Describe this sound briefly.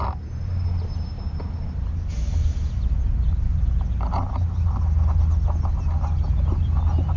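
A steady low rumble, with light clicks and rustles of hands twisting electrical wires together in a wire connector, and a few faint bird chirps now and then.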